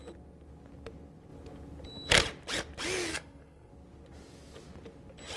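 Cordless impact driver run in several short bursts, its motor spinning up and winding down each time as it backs out the housing bolts on a rotary vane vacuum pump. A couple of light clicks come before the first burst.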